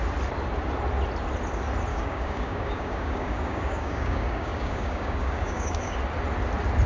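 Steady outdoor garden background: a low rumble with an even hiss over it, and a few faint, short bird chirps high up in the middle.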